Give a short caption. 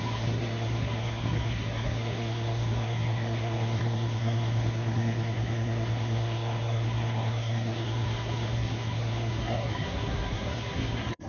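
Steady drone of glove-washing plant machinery running, with a low hum and a faint steady high tone.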